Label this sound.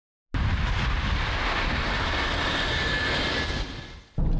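car interior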